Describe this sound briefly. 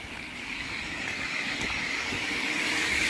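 A vehicle passing on a slushy street.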